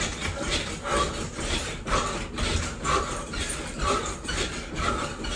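Cellerciser rebounder's springs and mat creaking with each landing of a steady jumping rhythm, about two landings a second.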